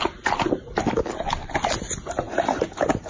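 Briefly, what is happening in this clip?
Golden retriever biting and chewing a raw tomato.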